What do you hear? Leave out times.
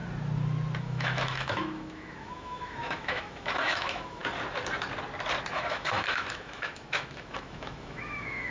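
Kitchen handling sounds: scattered clinks and knocks of dishes and utensils.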